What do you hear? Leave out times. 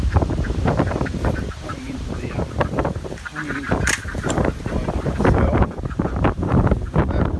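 Ducks quacking repeatedly in short calls, with wind rumbling on the microphone.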